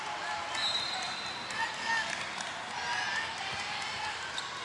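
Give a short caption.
Volleyball being played in a large echoing hall: ball hits and bounces thumping now and then amid steady chatter and shouts from players and spectators.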